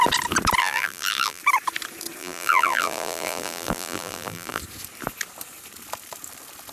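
A few short, high chirping calls from an animal in the first three seconds, mixed with scattered light clicks and taps of hand tools and screws as the motorcycle's engine cover is refitted.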